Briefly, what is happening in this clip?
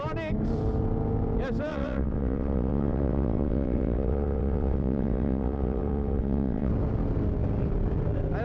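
Aprilia RS660's 659 cc parallel-twin engine running at speed, its pitch climbing as it accelerates and dropping back between pulls, several times over.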